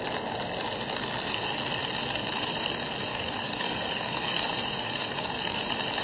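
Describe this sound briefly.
A steady rushing hiss, like rushing air or water.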